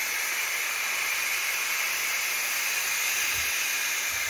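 Air valve on a floating river pump station's steel delivery pipe hissing steadily as it sucks in air. The pump has stopped and the water in the pipe is still running on with its momentum. A few low thuds come near the end.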